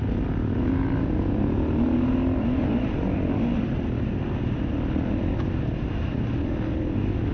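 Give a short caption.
Off-road motorcycle engine running continuously, its pitch wavering up and down with the throttle.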